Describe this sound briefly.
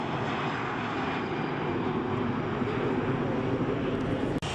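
Four jet engines of an Airbus A340 at takeoff thrust as it lifts off, a dense rush with a high whine sliding down in pitch.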